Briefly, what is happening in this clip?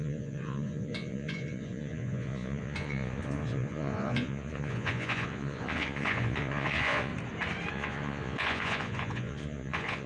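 Scattered light clinks and knocks of glass bottles and small items being handled.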